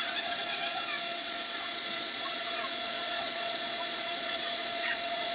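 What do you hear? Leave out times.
Electric rotary engraving pen running at high speed, a steady whine with scratchy grinding as its pointed bit etches into a glass bottle.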